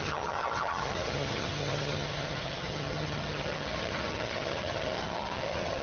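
Steady hiss of rain and tyres on a flooded road with a low engine hum from passing vehicles. A short, loud burst of sound comes about half a second in.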